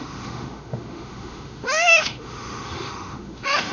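Domestic cat purring, with two meows: a longer, wavering one about two seconds in and a shorter one near the end.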